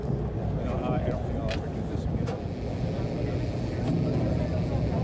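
Steady low rumble of a tour boat under way, with indistinct voices of people talking in the background.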